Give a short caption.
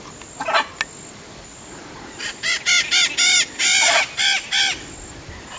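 Blue-and-yellow macaw squawking.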